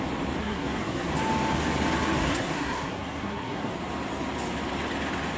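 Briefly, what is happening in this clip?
Diesel-electric locomotive hauling a passenger train slowly through a station.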